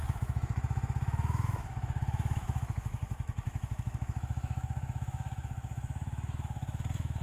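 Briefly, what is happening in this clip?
Yamaha R15 V4's single-cylinder engine running at low revs as the motorcycle creeps through sticky mud. The revs rise and fall a few times as the throttle is opened and eased.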